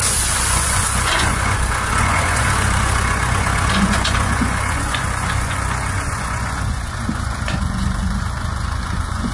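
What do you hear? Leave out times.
Diesel engine of a tractor-mounted sugarcane grab loader running steadily as its grapple gathers and lifts bundles of cut cane.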